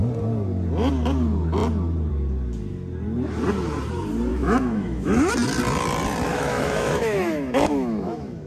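Motorcycle engines revving over and over in short rising-and-falling blips above a steady idle, loudest about five to seven seconds in.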